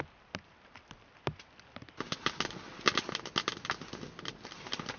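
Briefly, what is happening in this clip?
A hatchet splitting small wood rounds into kindling on a chopping block.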